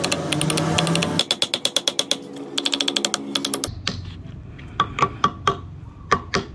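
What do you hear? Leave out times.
Hand-tool workshop sounds: a fast run of light clicks or taps.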